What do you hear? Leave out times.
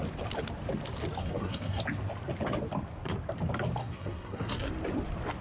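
Water lapping and slapping against a small skiff's hull, with scattered irregular clicks and knocks of bait and tackle being handled on board.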